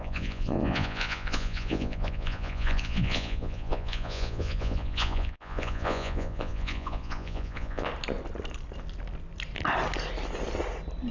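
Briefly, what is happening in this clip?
Close-up eating sounds of a man eating meat curry with his hands: wet chewing, lip-smacking and finger-sucking.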